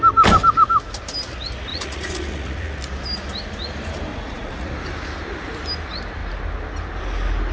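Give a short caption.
Flying pigeons' wings flapping and clapping in rapid runs of clicks, with small birds chirping faintly.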